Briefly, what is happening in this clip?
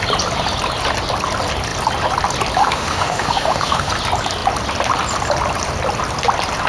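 Water trickling and splashing down a stacked-rock garden fountain.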